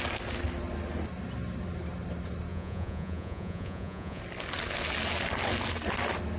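A car's engine running at a low idle as the tyre creeps forward. About four and a half seconds in, crinkling and crunching as the tyre rolls onto the plastic food packets and crushes their contents, with sharp cracks near the end.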